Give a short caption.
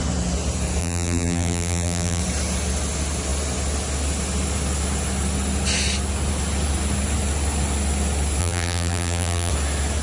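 Steady airliner cabin noise while parked before departure: a constant hiss of ventilation air over a low hum, with a couple of faint brief clicks.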